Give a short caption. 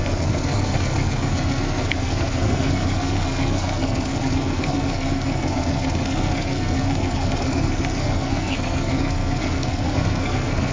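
Toyota 4A-GE 20-valve twin-cam four-cylinder engine in an AE86 idling steadily, an even note that holds without revving.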